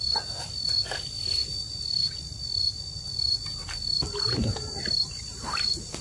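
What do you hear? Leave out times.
An insect's steady, high-pitched trill, wavering in a regular pulse, with scattered light clinks and taps of a metal ladle against bowls.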